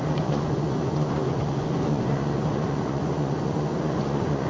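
Box truck cruising steadily on the highway, heard from inside the cab: a constant low hum from the drivetrain under an even rumble of road noise.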